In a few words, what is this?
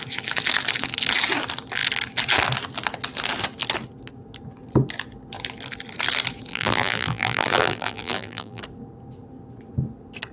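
card pack wrapper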